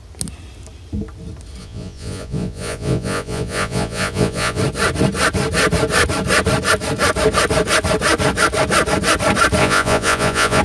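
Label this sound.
hand saw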